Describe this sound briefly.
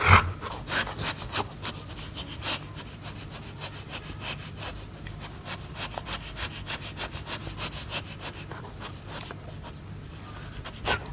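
Labrador retriever chewing and mouthing a plush toy: many short wet clicks and smacks of the mouth.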